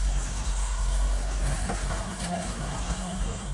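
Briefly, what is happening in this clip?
Mixed grain and corn poured from a plastic tub into a galvanized metal chicken feeder trough: a steady rattling rush of kernels on the metal, ending shortly before the close.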